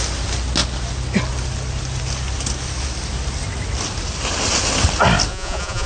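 Leaves rustling and twigs cracking as a person climbs down through a citrus tree: a sharp crack about a second in, a few smaller snaps, then a rush of leaf rustle and a thump about five seconds in as he gets down to the ground.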